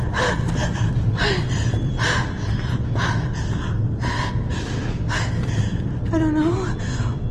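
A frightened woman's heavy, panting breathing: a gasping breath about once a second, with a short whimper near the end and a steady low hum underneath.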